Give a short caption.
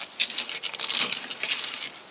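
Camp cooking sounds.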